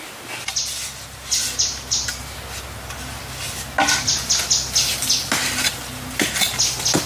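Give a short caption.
Hand work in dry soil: scraping and scooping dirt, with knocks and rubbing as bamboo pipes are handled and fitted.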